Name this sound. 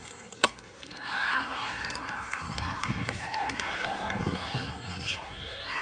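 softball bat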